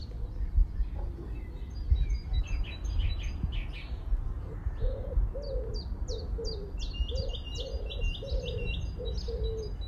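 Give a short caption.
Several birds chirping and trilling in quick high notes.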